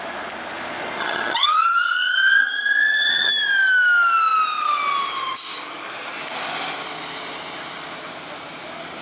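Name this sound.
fire engine siren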